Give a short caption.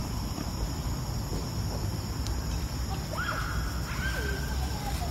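Forest ambience: a steady high-pitched insect drone over a low rumble.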